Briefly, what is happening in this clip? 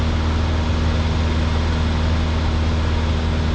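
Piper PA-28 Archer's engine and propeller droning steadily, heard inside the cockpit, with no change in pitch or power.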